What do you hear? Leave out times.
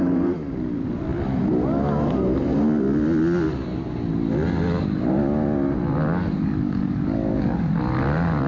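Dirt bike engine revving hard throughout, its pitch rising and falling constantly with throttle and gear changes, heard from a camera mounted on the bike.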